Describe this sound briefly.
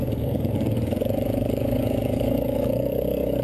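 ATV engine running steadily under way, heard close up from the quad itself, its pitch rising and falling a little with the throttle.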